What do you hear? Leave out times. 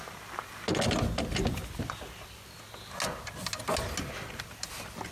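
PVC pipe fittings being handled and pushed onto a plastic cam lock coupling: a run of small clicks and knocks.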